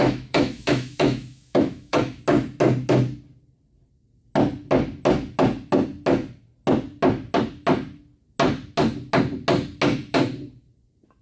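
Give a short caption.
Small body hammer tapping a dented steel body panel against a dolly held behind it, working the dent out.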